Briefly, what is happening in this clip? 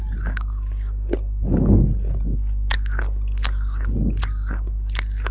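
Close-miked mouth sounds of chewing and swallowing.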